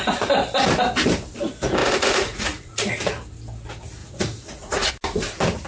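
Dogs licking and eating off a plate: irregular wet smacks and clicks, with knocks of the plate.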